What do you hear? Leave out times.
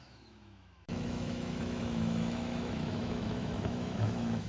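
Diesel pickup trucks pulling a sled at full throttle, engines running hard under load.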